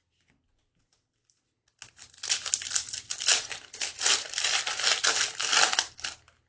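Hockey card pack wrapper being torn open and crinkled: a dense, irregular crackle that starts about two seconds in, lasts about four seconds and stops abruptly.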